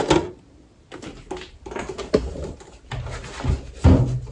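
Hands handling a plastic VCR case: a sharp click at the cassette flap at the start, then scattered small clicks and rubbing, and a louder knock about four seconds in as the unit is gripped on the table.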